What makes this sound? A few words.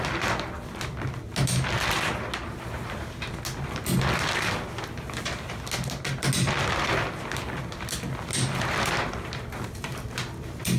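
shower curtain rings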